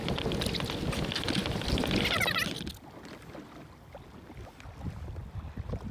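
Ocean water sloshing against a fishing kayak's hull, with knocks and clatter on board. A little past two and a half seconds in it drops to quieter lapping of small waves, with light wind on the microphone.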